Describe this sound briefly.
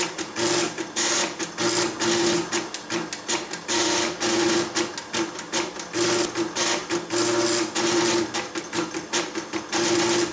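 Calcomp 565 drum plotter drawing: its stepper motors drive the drum and pen carriage in rapid clicking runs. Longer runs merge into a steady pitched buzz, broken by short gaps and stretches of stop-start stepping.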